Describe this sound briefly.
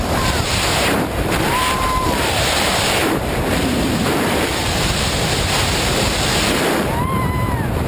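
Freefall wind rushing over a GoPro's microphone during a tandem skydive: a loud, steady noise.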